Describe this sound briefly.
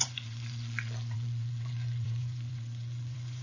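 Chicken pieces deep-frying in hot oil, bubbling and sizzling steadily over a low hum, as a metal spatula turns them in a steel pan. A few sharp clicks of the spatula against the pan.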